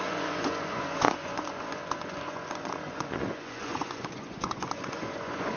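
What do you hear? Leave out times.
Street traffic.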